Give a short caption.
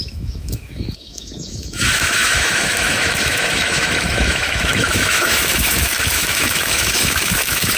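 Food frying in hot oil in a shallow steel pan over a wood fire.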